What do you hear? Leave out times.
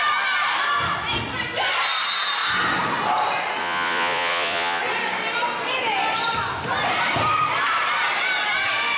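Indoor volleyball rally in a gym: the ball thudding off hands and arms now and then, under continual voices of players and spectators calling out, echoing in the hall.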